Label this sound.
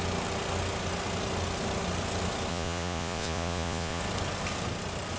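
engine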